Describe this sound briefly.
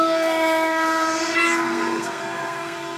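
Table-mounted router spinning a roundover bit, running as a steady high whine while a wooden workpiece is fed along the bit to round over its edges.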